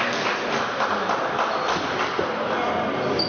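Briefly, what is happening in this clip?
Basketball game in a large hall: the ball bouncing on the hardwood court with many sharp knocks, short high squeaks of basketball shoes, and players and spectators shouting.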